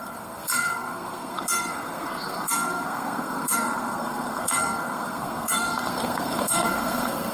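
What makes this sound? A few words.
crossing bell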